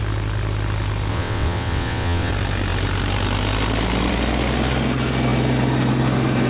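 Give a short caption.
Kubota LX2610 compact tractor's three-cylinder diesel engine running steadily under load while driving the front-mounted LX2980 snowblower.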